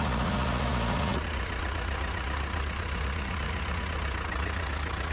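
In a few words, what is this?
bulldozer engine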